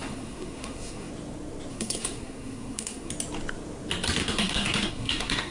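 Typing on a computer keyboard: a few scattered clicks, then a fast run of keystrokes from about four seconds in as a login password is entered.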